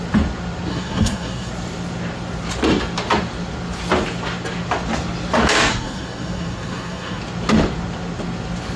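A new Jeep Cherokee XJ radiator with plastic tanks knocking and clunking against the engine bay as it is lowered in and worked down onto its mounting pins. There are several scattered knocks, the loudest about five and a half seconds in and another about seven and a half seconds in.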